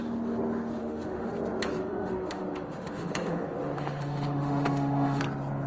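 Scraping and clicking of a block heater cable being worked down among the hoses of an engine bay, over a steady low hum.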